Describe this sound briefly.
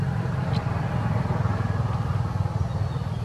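A steady low engine drone, like a motor vehicle running.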